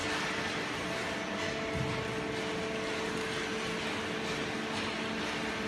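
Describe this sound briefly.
Horizontal paper and cardboard baler with its feed conveyor running: a steady machine hum with several held tones over a mechanical rumble.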